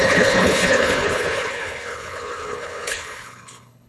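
Electric tilt-head stand mixer beating batter, then switched off: its motor hum falls in pitch and dies away over a couple of seconds. A sharp click follows near the end as the mixer's head is handled.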